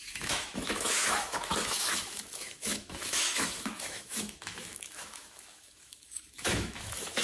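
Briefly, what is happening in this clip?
Hands squishing, stretching and pressing a large mass of clay-mixed glossy slime against a tabletop: irregular wet squelches, crackles and pops of trapped air, with thuds as it is pushed down.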